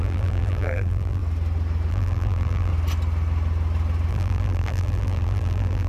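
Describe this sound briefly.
Deutz Allis 6250 tractor's diesel engine idling steadily, with a few sharp ticks.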